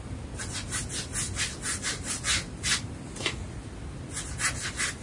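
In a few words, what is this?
sponge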